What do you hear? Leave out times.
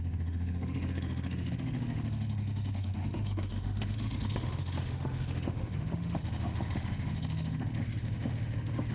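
Demolition derby van's engine heard from inside its gutted cabin, running loud throughout and revving up and down as it drives around the arena.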